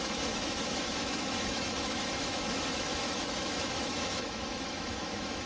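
Steady rush of heavy water from a large waterfall: a loud, even noise with no breaks.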